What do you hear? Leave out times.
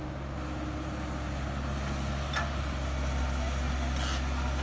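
Caterpillar E110B hydraulic excavator's diesel engine running steadily.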